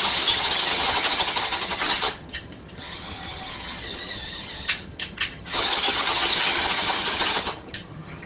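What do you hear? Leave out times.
Metal bottle caps clattering and sliding over one another as a motorised Lego Technic bulldozer's blade shoves into a pyramid of them.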